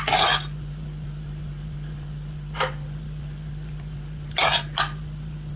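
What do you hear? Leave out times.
Metal spoon clinking and scraping against a pot while thick bechamel sauce is spooned out.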